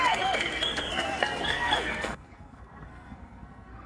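Several girls shrieking and squealing in high, overlapping voices as they set off running a race. The shrieks cut off suddenly a little over two seconds in, leaving only a faint low background.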